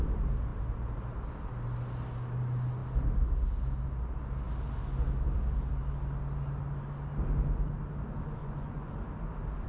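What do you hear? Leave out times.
Outdoor ambience of a low, steady hum from distant road traffic, drifting slowly in pitch over a low rumble that swells and fades.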